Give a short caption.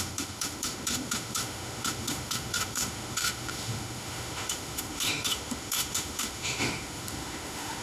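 Knife blade scraping and picking crumbled old clutch lining off the clutch of a high-speed sewing machine's clutch motor.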